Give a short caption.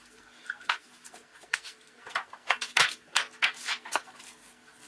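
Irregular clicks and clinks of small steel chuck parts and a screwdriver being picked up and set down on a table.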